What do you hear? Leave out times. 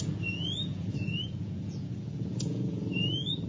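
Brown-chested jungle flycatcher (SRDC) calling with short, sharp rising chirps, repeated at irregular intervals over a steady low background rumble, the calling of a bird in high breeding condition.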